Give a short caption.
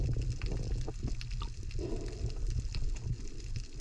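Underwater ambience picked up by a diver's camera: a steady, muffled low rumble of moving water with a scatter of faint crackling ticks.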